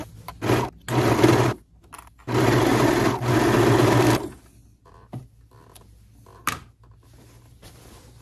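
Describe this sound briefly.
Serger (overlocker) stitching a fabric seam in stops and starts.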